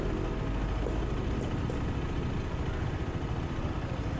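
KTM motorcycle's single-cylinder engine idling with a steady low rumble.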